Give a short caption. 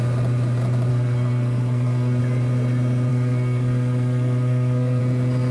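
Piaggio Ape 50's small two-stroke single-cylinder engine running steadily on the move, its note rising slightly over the stretch.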